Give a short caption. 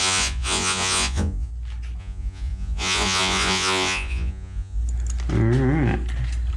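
Cordless drill/driver running small screws down into a Cummins VGT turbo actuator housing in three bursts.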